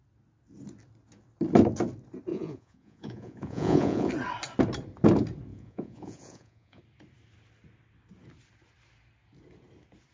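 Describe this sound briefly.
Hand tools working on the rusty cast-iron swivel base of an old Reed bench vise as it is taken apart: loud knocks and a longer rough stretch early on.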